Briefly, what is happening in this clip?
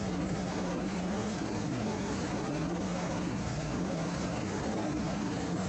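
PE plastic film washing line running: a loud, steady mechanical drone with a steady low hum and no breaks.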